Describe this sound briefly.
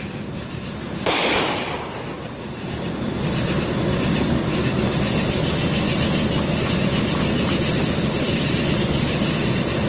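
Fireworks going off.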